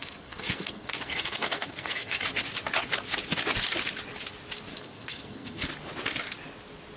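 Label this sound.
plastic bag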